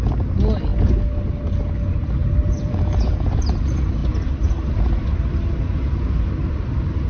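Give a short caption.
Car interior while driving: a steady low rumble of engine and road noise through the cabin.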